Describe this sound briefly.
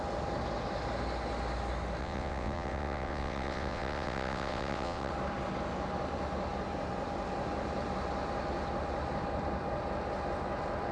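TRA diesel-electric locomotive R157 idling while standing still: a steady low rumble with a constant whine over it.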